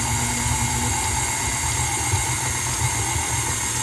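KitchenAid Classic stand mixer running with a steady motor hum, its dough hook turning flour and milk into dough in the steel bowl.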